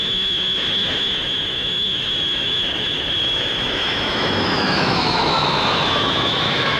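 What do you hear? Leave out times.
Twin Rolls-Royce Dart turboprops of a Handley Page Herald in flight: a steady high whine over engine noise.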